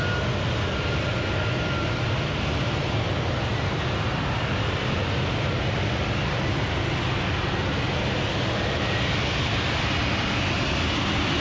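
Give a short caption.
Aircraft engine noise, steady and loud, with no clear rise or fall.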